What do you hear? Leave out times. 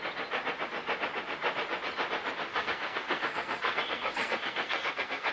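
Steam tank locomotive working a train up a gradient, its exhaust beating steadily and growing louder as it approaches.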